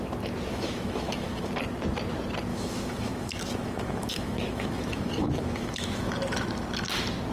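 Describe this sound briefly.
Close-up eating sounds.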